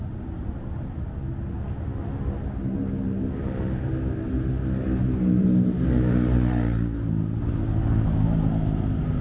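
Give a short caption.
Street traffic: motor vehicles passing with a steady low rumble.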